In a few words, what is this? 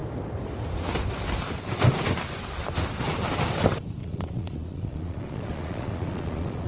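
wind and campfire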